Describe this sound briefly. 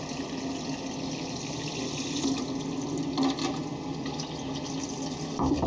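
Kitchen tap running steadily into a stainless steel sink, over a pot of dyed quills and ice water rinsing them to set the dye.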